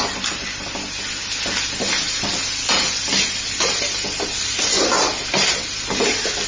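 Metal spatula stirring and scraping grated carrot and shredded vegetables in an aluminium kadai as they sauté over a steady sizzle. The spatula makes irregular scrapes and knocks against the pan, the loudest a little past the middle.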